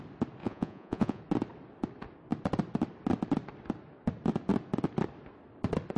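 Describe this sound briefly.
Aerial fireworks.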